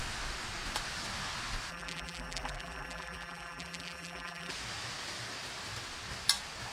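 Steady outdoor background hiss with an uneven low wind rumble on the microphone, broken by a faint click about half a second in and a sharper click near the end.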